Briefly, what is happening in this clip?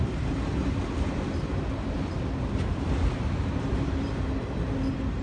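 Freight train of autorack cars rolling steadily past, a continuous rumble and clatter of wheels on rail.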